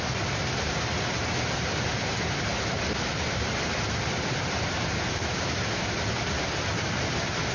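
Steady water noise, an even hiss with no breaks and no distinct drops or splashes.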